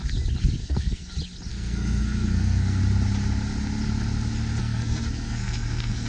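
Running footsteps on a gravel path for about two seconds, then the low, steady hum of a motor engine rises in and runs on, cutting off suddenly near the end.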